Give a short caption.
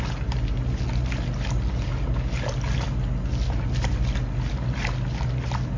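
A whisk stirring thick yogurt in a stainless steel pot.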